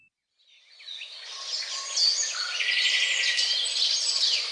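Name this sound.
bell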